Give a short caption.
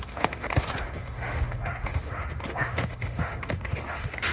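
Horse walking on a lunge line, its hooves clopping on dry, packed dirt in an irregular series of knocks.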